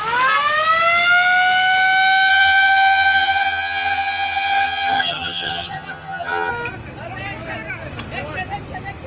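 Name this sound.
siren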